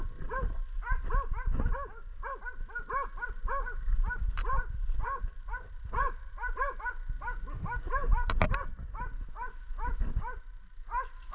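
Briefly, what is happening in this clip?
Hunting dogs barking steadily and repeatedly, baying at a wild boar.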